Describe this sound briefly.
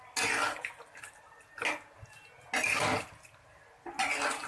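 Cooking spoon stirring thick curry gravy in a metal pan: a series of wet, sloshing strokes with scrapes against the pan, about eight in all, with short pauses between.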